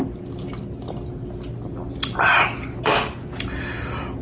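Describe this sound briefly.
Close-up chewing of a chicken burrito: wet mouth clicks and smacking as it is chewed, over a faint steady hum.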